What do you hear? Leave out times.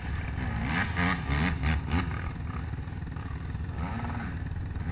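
Sport ATV engines idling.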